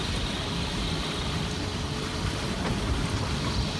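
Wind buffeting the microphone and water rushing past the hull of a Sadler 290 sailing yacht under way in a gusty wind, a steady noise with a low rumble.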